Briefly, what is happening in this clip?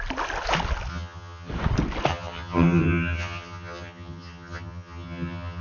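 A largemouth bass being fought and reeled in from a plastic fishing kayak: clicks and knocks of the baitcasting reel and rod against the hull, with water sloshing.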